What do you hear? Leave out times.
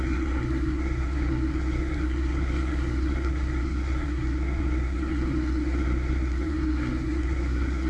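Single-engine Cessna's piston engine and propeller drone, heard inside the cabin on approach to land.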